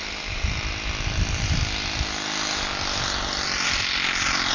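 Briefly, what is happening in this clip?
A freshly rebuilt Saito FA-72 four-stroke glow engine on a radio-controlled Hangar 9 Corsair, still running a little rich while being broken in, is flying.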